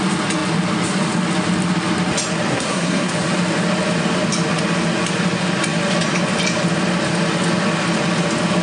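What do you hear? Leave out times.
Food sizzling and being stirred in a hot pan, with scattered clicks of a metal utensil over a steady low hum.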